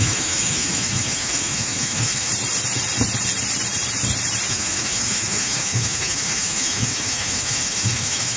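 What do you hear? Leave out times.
Aluminium stovetop pressure cooker hissing steadily on the flame.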